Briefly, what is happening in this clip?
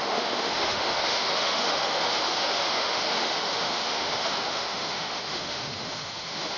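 Cialfir 'Perro Cagón' pooping-dog novelty firework burning with a steady hiss as it pushes out its black ash snake.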